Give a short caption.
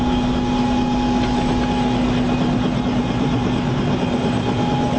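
Helicopter running, a loud, steady drone with a constant whine above it and no change in pitch.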